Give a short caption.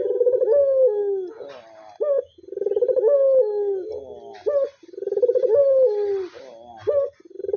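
Male ringneck (Barbary) dove cooing over and over.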